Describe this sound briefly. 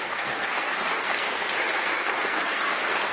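A brief hush.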